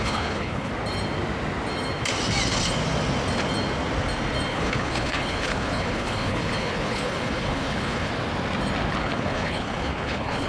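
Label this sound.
level crossing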